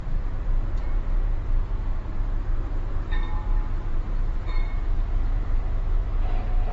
Eckernförder Str., Kiel, Deutschland - Level crossing
Level crossing at night with a crossing train: warning bells and lowering gates, train passes by, gates open, sporadic traffic on the street, flag poles clattering in the wind, some collected rain drops falling on the leaves of a tree. Binaural recording, Zoom F4 recorder, Soundman OKM II Klassik microphone